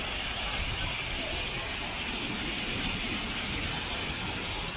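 Steady, loud rush of water falling from an artificial waterfall.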